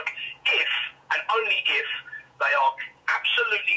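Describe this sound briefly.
A man speaking.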